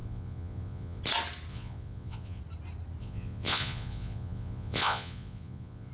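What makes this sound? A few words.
BB pistol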